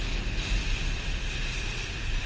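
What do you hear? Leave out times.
Small motorboat under way at slow speed: a steady low engine drone, with wind buffeting the microphone and water rushing along the hull.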